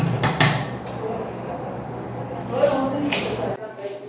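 Scissors snipping through a lock of hair, two short crisp cuts about three seconds apart, with handling rustle and a steady low hum underneath.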